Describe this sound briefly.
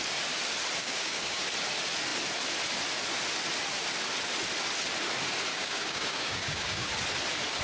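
Heavy monsoon rain pouring steadily onto foliage and wet ground. A few brief low rumbles break in.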